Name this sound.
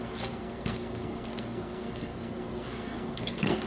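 paper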